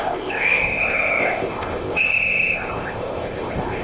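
Football umpire's whistle blown twice, stopping play: two steady, shrill blasts about a second apart, the second louder, over players' and spectators' voices.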